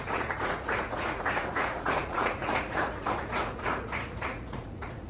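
Audience clapping together in a steady rhythm, about three claps a second, fading near the end.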